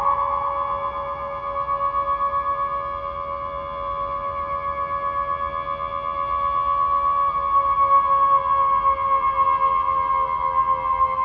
1er mercredi du mois
Couple ORTF DPA 4022 +Rycotte windjammer + SONOSAX + R4 PRO
La Rochelle, France